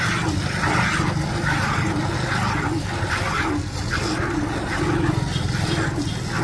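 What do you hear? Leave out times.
A cow being milked into a pail.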